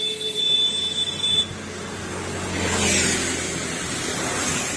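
A motor vehicle passes on the road, its engine and tyre noise swelling to a peak about three seconds in and then fading. Before it, a steady high-pitched whine cuts off about one and a half seconds in.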